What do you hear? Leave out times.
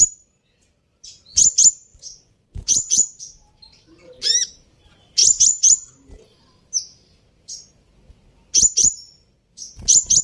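Van Hasselt's sunbird (kolibri ninja) calling.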